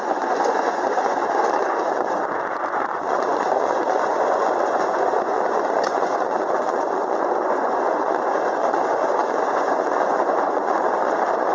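Rail draisine running steadily along an old railway track: a continuous mechanical running noise from the vehicle and its wheels on the rails.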